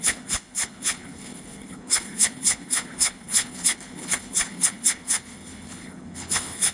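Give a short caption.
Cold welding machine firing its electrode in rapid pulses.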